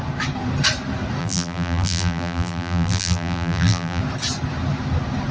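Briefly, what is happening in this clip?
Boning knife slicing through meat and fat on a hanging beef hindquarter.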